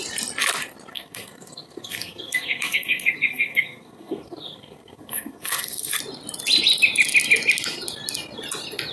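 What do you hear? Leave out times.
Small songbirds chirping at a bird feeder.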